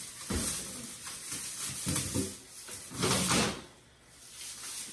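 Someone rummaging in an open refrigerator: a few knocks and clatters, then a louder half-second noise about three and a half seconds in, like a drawer or shelf item being slid out.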